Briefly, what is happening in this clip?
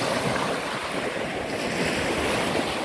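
Small waves washing up and breaking on a sandy beach.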